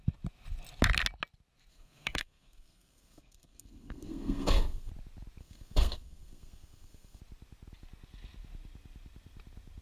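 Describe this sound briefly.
Handling noise from a GoPro action camera being moved and set down: a quick run of knocks and scrapes, a short near-silent gap.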